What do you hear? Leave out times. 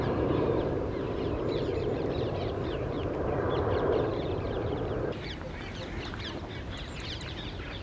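Outdoor dawn ambience.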